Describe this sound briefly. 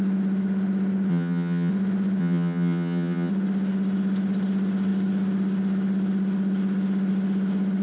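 Air compressor of a Romanian Class 40 (EA) electric locomotive running, a loud, steady drone with a strong low hum.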